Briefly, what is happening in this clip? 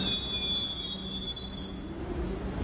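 New York City Subway train pulling out of the station.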